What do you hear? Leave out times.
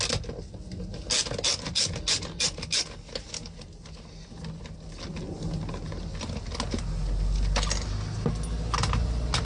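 Hand ratchet with an extension and 10 mm socket clicking in quick runs as nuts and a bolt are loosened, mixed with metal tool clinks.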